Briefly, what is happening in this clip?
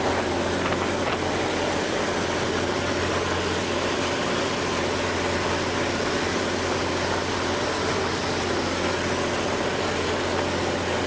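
Express passenger boat's engine running steadily at cruising speed with a deep drone, over the rushing of the churning wake along the hull.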